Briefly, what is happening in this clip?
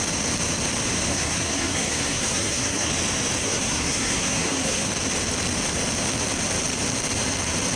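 Steady cabin noise of a C-17 Globemaster's four turbofan engines in flight, heard inside the cargo hold with rushing air from the open paratroop door.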